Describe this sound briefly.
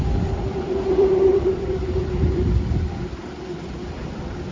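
High-pressure washer jet spraying water against a car's underside and wheels and onto wet concrete: a steady hissing spray with splashing.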